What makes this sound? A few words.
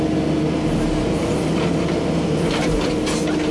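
excavator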